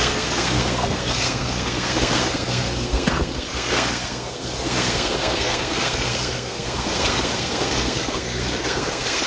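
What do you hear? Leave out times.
A boat's engine running steadily under way, a constant hum, under the rush of water along the hull and wind on the microphone.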